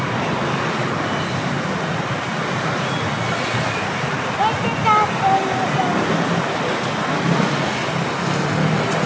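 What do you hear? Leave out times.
Urban street ambience: steady traffic noise from the surrounding streets, with faint, indistinct voices of people passing by.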